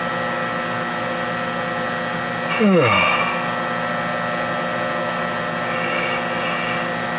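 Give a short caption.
A steady electrical hum of several fixed tones.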